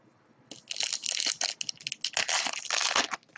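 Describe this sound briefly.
Foil trading-card pack wrapper being torn open and crinkled by hand.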